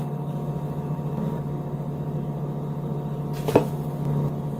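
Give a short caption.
A steady low hum with two knocks of a metal ladle and bowl against cookware as batter is ladled into metal rings in a frying pan.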